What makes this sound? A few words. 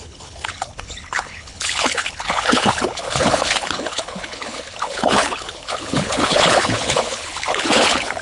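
fish splashing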